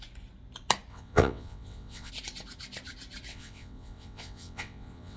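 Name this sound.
hands rubbing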